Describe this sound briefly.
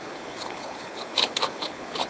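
Light plastic clicks and taps from handling a plush toy's small black plastic battery box, in three short clusters over a steady background hiss.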